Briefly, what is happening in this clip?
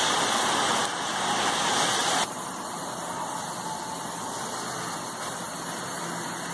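Steady rushing noise of hurricane wind and rain, with no distinct tones or knocks.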